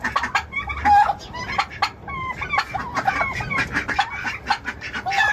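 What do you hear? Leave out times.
Flock of chickens clucking continuously, many birds calling over one another, with a rooster crowing now and then.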